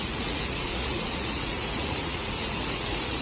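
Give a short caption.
Mountain stream and small waterfall rushing over rocks.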